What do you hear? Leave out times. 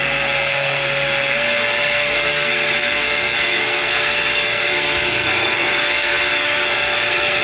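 Stick (immersion) blender running steadily in soap batter.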